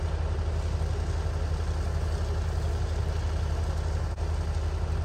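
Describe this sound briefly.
A large engine running steadily at one constant speed: a deep, even drone with no revving.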